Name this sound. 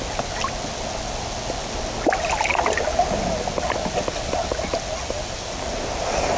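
fish splashing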